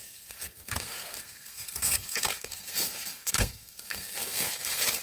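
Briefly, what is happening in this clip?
Irregular rustling, crackling and tearing, broken by scattered sharp knocks and taps.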